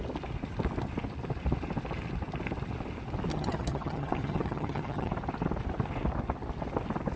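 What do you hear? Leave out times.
Bicycle tyres rolling on a gravel forest track.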